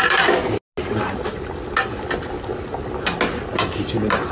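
Metal cooking pots and utensils clinking and knocking now and then over a steady low hiss of cooking. There is a short gap of dead silence just before a second in.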